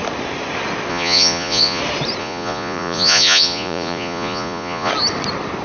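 Meyer's parrots calling with short high-pitched chirps: a few between one and two seconds in, a loud harsh squawk about three seconds in, and another call near five seconds. Steady background noise runs underneath.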